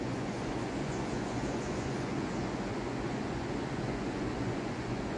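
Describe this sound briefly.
Steady seaside ambience: an even roar of surf and wind, with no distinct events.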